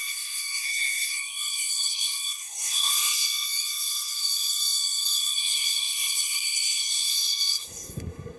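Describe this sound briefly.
Electric rotary tool with a small cut-off wheel cutting a slot in thin sheet metal: a high whine whose pitch sags and wavers as the wheel bites.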